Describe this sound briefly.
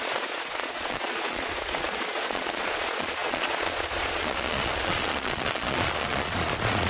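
Heavy rain falling steadily, a dense even hiss of drops.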